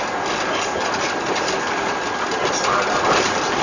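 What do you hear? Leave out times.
Cabin of a city bus driving along a street: steady road and engine noise with constant rattling and clattering from the interior fittings, over a faint steady whine.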